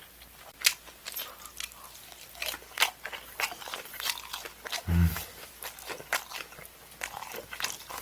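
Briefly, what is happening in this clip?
Close-up chewing and crunching of a raw green chili pepper: an irregular run of crisp bites and crunches.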